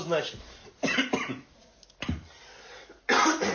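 A man's voice speaking briefly, then a pause broken by short noisy bursts, the last one near the end a cough.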